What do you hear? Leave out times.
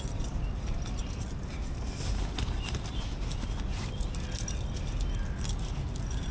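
Outdoor woodland ambience with birds calling, under small clicks and rattles from a trail camera and its gear being opened and handled.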